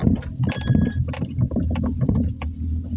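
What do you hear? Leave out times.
Car's cabin sound as it drives slowly onto a dirt driveway: low tyre and engine rumble with scattered crackles of gravel under the tyres.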